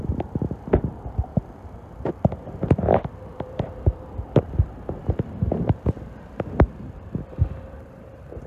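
Suburban electric train wheels clattering over rail joints and points in a quick, irregular run of knocks and clacks, with a faint steady whine underneath from about three seconds in.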